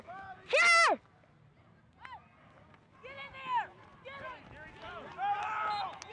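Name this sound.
child shouting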